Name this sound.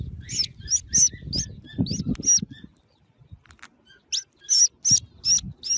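chick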